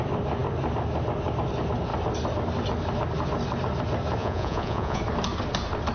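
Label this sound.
power hammer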